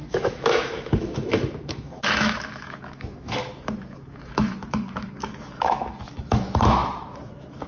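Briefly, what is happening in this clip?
A plastic cold cup being handled on a stone countertop: a string of separate knocks and taps as it is set down and its lid and straw are fitted.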